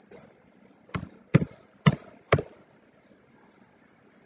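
Four sharp keystrokes on a computer keyboard, about half a second apart, as a number is typed into a settings field.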